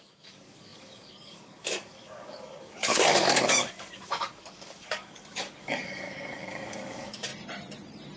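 Animal calls, with a loud rustling noise lasting about a second partway through and a few sharp clicks after it.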